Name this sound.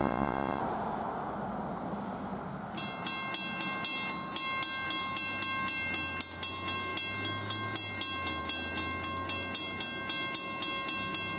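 crossing bell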